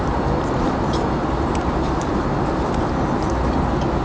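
Airliner cabin noise in flight: a steady low rumble and rush that does not change, with a few faint light ticks over it.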